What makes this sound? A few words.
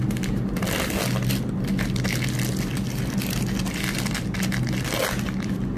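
baking paper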